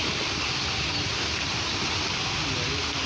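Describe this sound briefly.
Decorative fountain's ring of water jets spraying and falling into its pool: a steady, even rush of splashing water.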